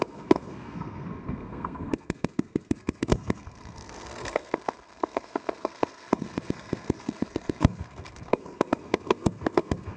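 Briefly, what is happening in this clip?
Display fireworks launching at close range from the firing line, sharp shots of tubes firing with shells bursting overhead.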